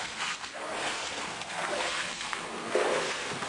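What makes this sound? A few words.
splashing water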